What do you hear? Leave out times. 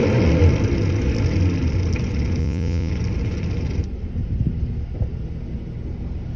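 2009 Mazda5's four-cylinder engine revving under load while the front drive wheel spins in place on ice, with a hiss of the slipping tyre over the engine.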